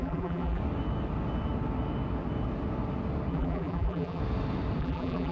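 Steady low rumble of a nearby vehicle engine, with a truck's reversing alarm giving short high beeps about twice a second that stop about four seconds in.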